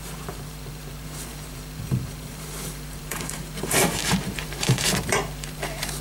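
Hand and sleeve rubbing, brushing and knocking against copper pipes and a wooden frame in a tight cavity, a cluster of rustles and small knocks in the second half, the sharpest near the end. A faint steady low hum sits underneath.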